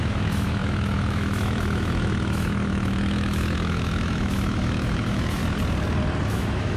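Quad bike (ATV) engine running at a steady drone while wading through a shallow river, with water splashing and churning around the wheels.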